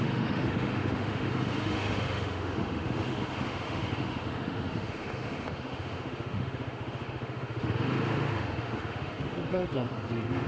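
Small motor scooter engine running steadily while riding along a street, getting louder near the end.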